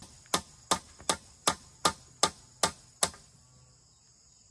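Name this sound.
chopping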